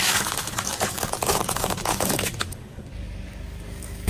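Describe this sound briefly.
A car tyre rolls over and crushes objects. First come several short sharp cracks.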